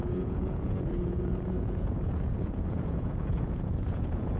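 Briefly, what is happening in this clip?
Suzuki GSX-S1000's inline-four engine running under way, heard onboard over a steady rush of wind and road noise.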